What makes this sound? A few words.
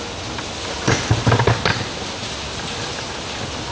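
hand tools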